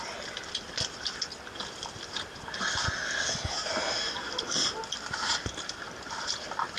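Children eating rice with their fingers from metal plates: chewing and mouth noises with many small scattered clicks and scrapes, one louder click about four and a half seconds in.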